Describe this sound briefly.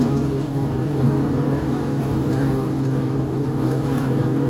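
Many honeybees flying around a hive entrance, their wingbeats blending into a steady buzzing drone with several slightly wavering pitches as bees come and go.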